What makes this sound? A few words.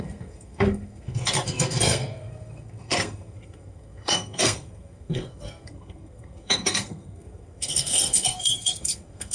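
kitchen faucet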